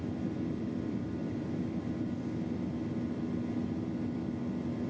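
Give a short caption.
Airliner cabin noise during the climb after takeoff: the engines' steady drone heard from inside the cabin, with two strong low hums over a constant rushing noise.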